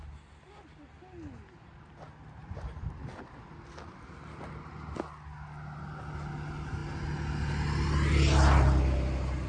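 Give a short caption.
A motor vehicle approaching and passing close by on the road.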